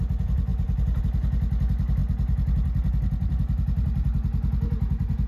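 Polaris General side-by-side's engine running at low speed with a fast, even exhaust pulse as the machine reverses down the trailer ramps.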